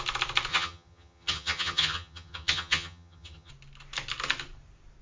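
Computer keyboard being typed on in four short bursts of keystrokes, quietly, over a faint steady low hum.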